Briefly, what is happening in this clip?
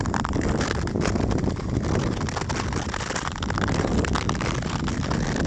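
Wind rushing over the microphone, mixed with the steady scraping and grinding of Nordic skate blades gliding over snow-dusted lake ice.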